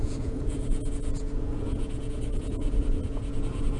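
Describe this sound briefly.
Colored pencil shading on paper: a continuous run of quick, small scratching strokes.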